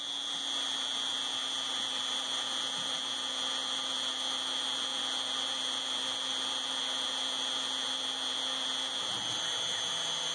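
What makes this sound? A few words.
CNC router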